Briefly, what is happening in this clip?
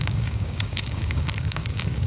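Fire crackling.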